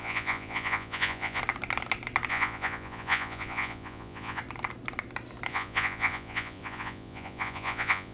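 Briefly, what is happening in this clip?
Fast continuous typing on a Louise Alice-layout mechanical keyboard with a forged carbon-fibre plate, NovelKeys Silk linear switches and SA-profile keycaps.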